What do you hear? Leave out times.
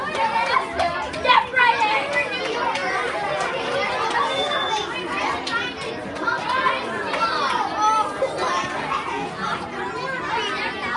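Crowd of children and adults chattering at once, a steady hubbub of overlapping voices with no single speaker standing out.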